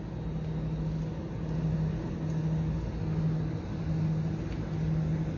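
A steady low mechanical hum, like a motor or fan running, with a few faint ticks over it.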